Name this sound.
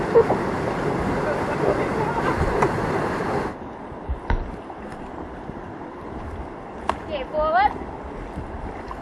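river rapids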